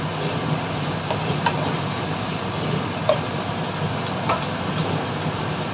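Bacon and carrot strips sizzling in a wok as a slotted spatula stirs them. The spatula clicks and taps against the pan a few times, with three quick taps about three and a half to four and a half seconds in.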